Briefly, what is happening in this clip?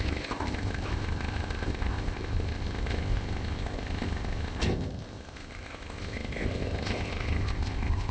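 Vehicle engine running with a steady low rumble.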